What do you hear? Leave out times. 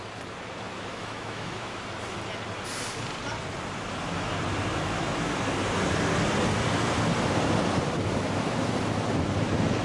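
Steady road noise of city traffic and a moving sightseeing bus's engine, heard from the bus's upper deck.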